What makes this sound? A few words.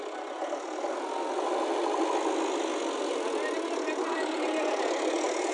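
backhoe engine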